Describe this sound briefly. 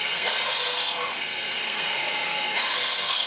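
Automatic brake lining drilling machine boring holes through a curved brake lining.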